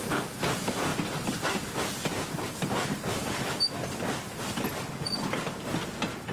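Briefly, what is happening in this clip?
Pennsylvania Railroad 643 steam locomotive and its train passing close by.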